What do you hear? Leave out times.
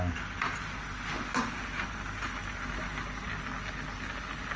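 Spatula stirring and tossing shredded stingray and vegetables in a wok as they sauté, over a light steady sizzle. Several sharp clicks and scrapes of the spatula against the wok.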